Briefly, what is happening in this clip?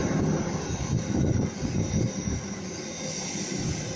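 Sydney Trains Waratah double-deck electric train running past on the nearest track: a steady rumble of wheels on rail with a high hiss.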